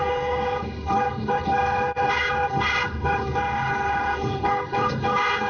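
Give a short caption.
Vehicle horns sounding in long held blasts, several pitches at once.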